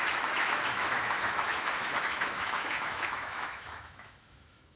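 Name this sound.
applause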